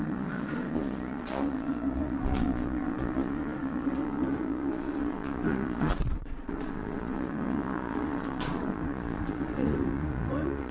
Kalk-Mülheimer Str, Kalk, Köln - Baustelle Kalk, exhibition ambience
Baustelle Kalk is a rising project-space based in Cologne's infamous worker's district Kalk.
It is a place where ideas can develop. Our premises offer the perfect space for innovative concepts and niched culture. We host readings, performances, exhibitions etc. and are proud to support (young) talents from all over the world.
Cologne, Germany, 27 March 2014